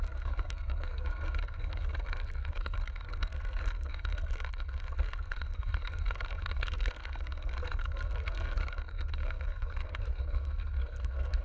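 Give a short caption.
Wheeled dog cart rolling at speed along a grass and dirt trail, heard from a camera mounted on the cart: a continuous low rumble of wind and vibration with many sharp rattling clicks.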